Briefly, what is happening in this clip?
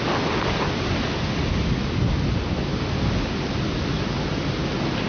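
Steady rushing outdoor noise.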